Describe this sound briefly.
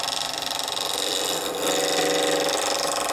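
A roughing gouge cutting a spinning cocobolo pen blank on a JET 1221VS wood lathe.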